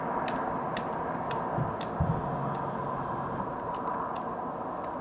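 Pileated woodpecker pecking at a tree trunk: sharp, irregular taps about one to two a second, over a steady background hiss.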